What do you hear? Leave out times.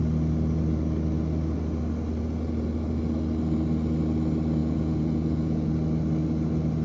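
Propeller airplane's engine and propeller heard from inside the cabin in level flight: a steady, loud drone with a low humming tone whose upper notes slowly swell and fade a few times.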